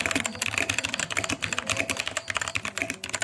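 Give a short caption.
Steady, fast typing on a Vortexseries VX5 mechanical keyboard with factory-lubed Outemu Brown tactile switches and PBT keycaps: a dense stream of key clacks broken by a few brief pauses.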